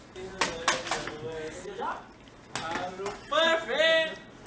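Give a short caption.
Young people's voices and laughter, scattered and brief, with several sharp knocks and bumps in between.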